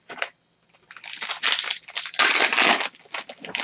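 Crinkly plastic wrapper of a hockey card pack being crumpled and torn open. There is a short crinkle at first, then a longer, louder run of crackling about a second in, and a few short crinkles near the end.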